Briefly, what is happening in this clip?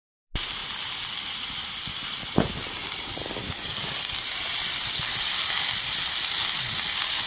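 Shrimp frying with garlic and peppers in a pan over a campfire, giving a steady high sizzle.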